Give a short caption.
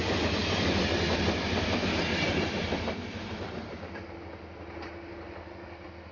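Passenger coaches rolling past at speed, their wheels clattering over the rail joints.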